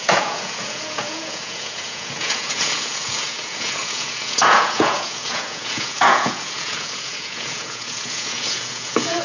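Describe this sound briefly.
Curry simmering and sizzling in a pan.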